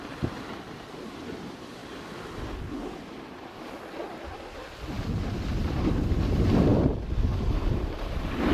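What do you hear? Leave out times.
Wind buffeting the microphone of a camera moving fast down a ski slope, a steady rushing rumble.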